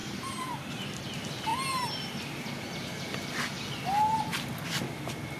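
Long-tailed macaques giving three short calls, each rising then falling in pitch, spread over a few seconds, with the last one the loudest. Faint clicks sit over a steady outdoor hiss.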